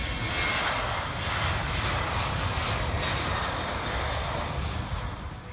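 Jet airliner's engines running loud on the runway close by: a steady, heavy rush that swells about half a second in and eases off near the end.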